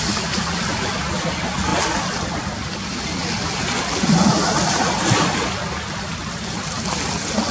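Lake water lapping at the shore, a steady wash of noise, with a brief louder patch about four and a half seconds in.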